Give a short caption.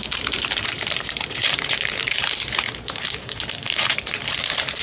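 Foil trading-card pack wrapper crinkling as it is handled and torn open by hand, in irregular bursts.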